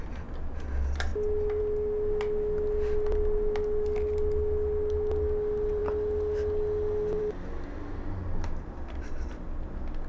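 Landline telephone dial tone: one steady, continuous tone heard from the lifted handset for about six seconds, starting about one and a half seconds in and cutting off abruptly. Scattered small clicks and knocks of the handset being handled, over a low rumble.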